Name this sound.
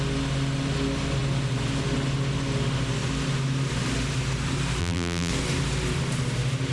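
lawn mower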